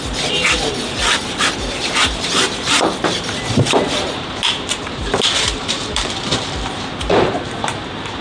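Large kitchen knife chopping into a coconut's husk on a wooden chopping board: a run of irregular sharp chops, a few a second, the hardest about three and a half seconds in and another near the end.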